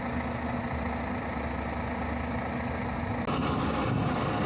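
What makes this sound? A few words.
jet engine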